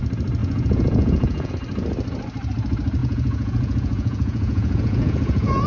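Quad bike (ATV) engine running steadily at low revs, close by.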